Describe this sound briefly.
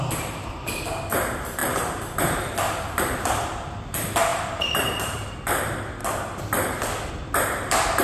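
Table tennis ball being hit back and forth in rallies: a run of quick, sharp clicks from paddle strikes and bounces on the table, with short pauses between points.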